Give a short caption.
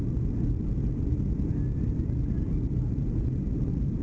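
Steady low roar inside the cabin of a Boeing 757-200 climbing through cloud after take-off: its jet engines and the airflow over the fuselage, unchanging throughout.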